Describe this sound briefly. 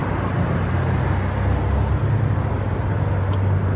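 Steady road traffic noise: vehicles running on a nearby street, with a constant low engine hum underneath.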